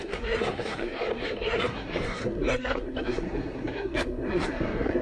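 Paper towel rubbing and rustling over a small plastic cutting-oil bottle as spilled oil is wiped off it, with a couple of light clicks.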